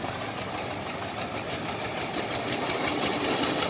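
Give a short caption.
Diesel rail vehicle's engine running with a rhythmic knock as it passes close to the crossing.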